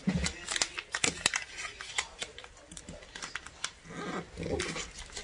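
Origami paper being folded and creased by hand: a run of small, irregular crisp clicks and crinkles as the folds are pressed down.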